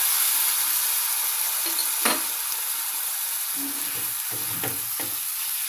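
Pumpkin pieces sizzling steadily as they fry in a steel kadai. A metal spatula clinks once against the pan about halfway, then scrapes and knocks repeatedly against it as the pieces are stirred near the end.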